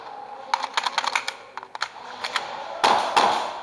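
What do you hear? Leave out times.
Airsoft gunfire.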